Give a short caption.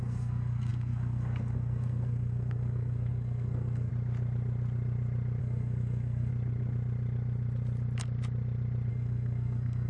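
Seat Ibiza 1.9 SDI four-cylinder diesel engine idling steadily through a hand-made stainless steel exhaust with no silencer, heard at the tailpipe.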